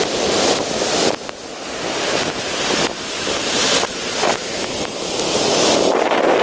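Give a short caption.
Rough surf breaking and washing up over a sandy beach, a continuous rushing wash of water, with wind buffeting the microphone.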